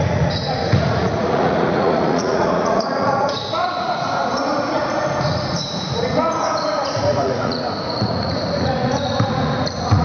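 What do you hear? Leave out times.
A basketball bouncing on a hardwood gym floor during play, with players' voices echoing in the large hall.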